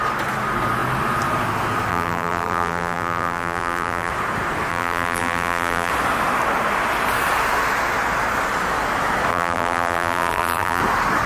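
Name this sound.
reversing beeper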